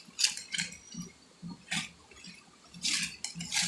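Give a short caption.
Dry leaves being rustled and crunched by hand in several short bursts as they are pushed aside among rocks.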